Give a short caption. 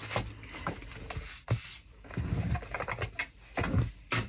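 Paper cards being handled and set down: scattered light taps and rustles.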